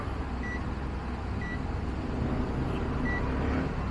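A clamp multimeter's continuity buzzer giving three short, separate beeps at the same pitch as the probes make and lose contact on the electric fan's wiring. The beeps come and go because continuity through the circuit is intermittent.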